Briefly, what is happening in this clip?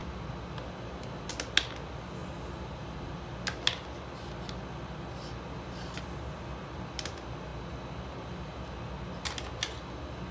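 Scattered sharp clicks and taps, several in quick pairs, as the white USB-C to Lightning charging cable and its plugs are handled and unwrapped, over a steady low hum.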